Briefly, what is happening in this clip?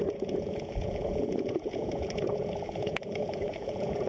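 Muffled underwater sound picked up by a snorkeler's submerged camera: a steady low rushing of water with faint clicks and crackles.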